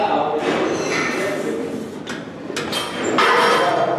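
Iron weight plates and an EZ curl bar clinking and knocking as the loaded bar is handled, with voices talking over it.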